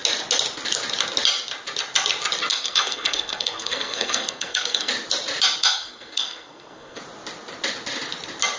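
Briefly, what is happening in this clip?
Fork stirring thick fondant mixture in a glass mixing bowl, the metal tines clinking and scraping against the glass in quick, irregular strokes.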